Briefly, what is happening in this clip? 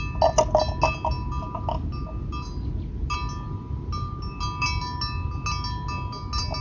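Small metal bell clinking and ringing in short, irregular clusters, over a steady low background rumble.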